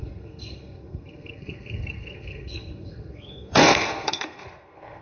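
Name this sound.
pistol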